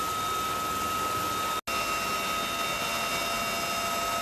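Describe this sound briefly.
Military helicopter turbine and rotor noise heard from inside the aircraft.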